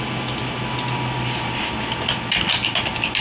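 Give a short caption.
Computer keyboard typing.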